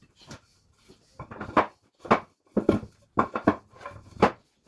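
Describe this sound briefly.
Wooden strips knocking and clacking against one another and the bench as they are set down across pipe clamps and pushed together, in irregular runs of sharp knocks.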